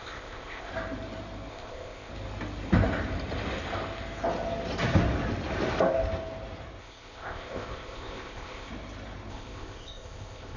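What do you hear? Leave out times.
Long-reach demolition excavator tearing down a brick and concrete building.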